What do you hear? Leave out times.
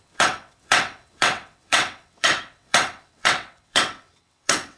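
Hand hammer striking a red-hot steel bar on an anvil, drawing out the taper of a forged hook.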